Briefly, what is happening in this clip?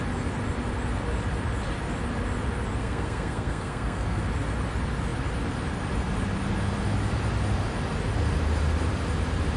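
Steady low outdoor background rumble with a faint, wavering hum and no distinct events.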